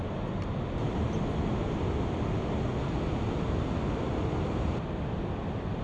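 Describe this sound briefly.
Steady rush of falling water from a waterfall and a dam spillway.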